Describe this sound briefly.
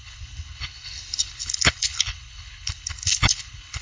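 Hand-held keystone jack termination tool squeezed shut on a network jack, seating and trimming the cable's wires with sharp snipping clicks.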